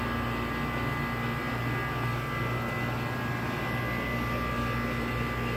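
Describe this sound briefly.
Schindler inground hydraulic elevator's submersible pump motor running and lifting the car, a steady hum pitched around B-flat with a fainter high whine over it, heard through the closed machine-room door.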